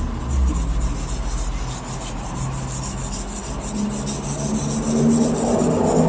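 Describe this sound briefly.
Charcoal stick scratching across drawing paper in quick, rhythmic back-and-forth hatching strokes, shading in a dark area, with three short pauses.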